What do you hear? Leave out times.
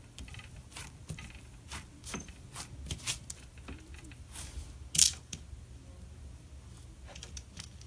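Brown cloud cream slime being stretched, poked and pressed by hand, making scattered small sticky pops and crackles, with one louder pop late on, over a faint low hum.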